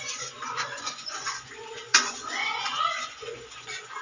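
Steel ladle stirring and scraping gravy in an aluminium kadhai, with metal clinks against the pan and one sharp clink about two seconds in.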